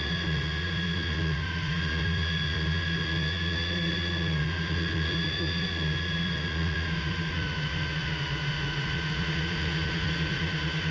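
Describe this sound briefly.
FPV drone's motors and propellers whining steadily, heard close from the camera on board.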